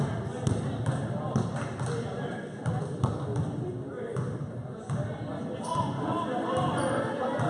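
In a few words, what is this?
basketball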